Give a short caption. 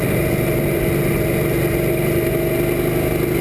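Suzuki M800's V-twin engine running at a steady cruise, with wind rushing over the camera microphone.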